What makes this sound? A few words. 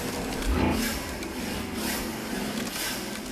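soundtrack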